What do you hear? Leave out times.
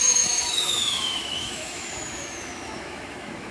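A sudden loud hiss like a burst of released air.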